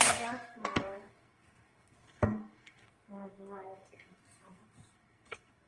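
A man singing 'la-da' and humming a short tune to himself, with a few sharp clicks as fried fritters are set down on a plate.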